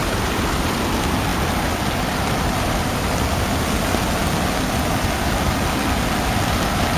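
Steady rush of fast-flowing floodwater pouring over and along the washed-out edge of a paved road, with rain falling.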